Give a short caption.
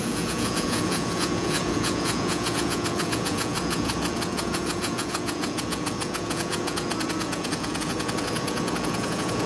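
Strobe flash pot firework burning: a steady hiss as it takes light.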